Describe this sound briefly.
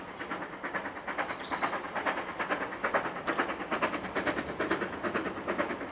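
GWR 2-6-2 prairie tank locomotive No. 4160 approaching under steam with a train of coaches, its exhaust beating rapidly and evenly.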